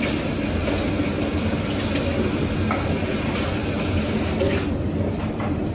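A steady rushing noise with a low hum, and a few faint clicks of dishes at the table.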